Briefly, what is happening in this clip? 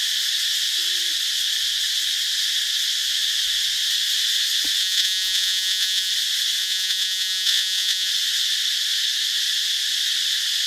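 Loud, steady chorus of insects: a dense, high-pitched, unbroken buzzing hum.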